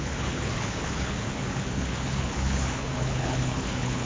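Steady outdoor background noise: a continuous rumble and hiss with a low droning hum underneath, and no distinct event standing out.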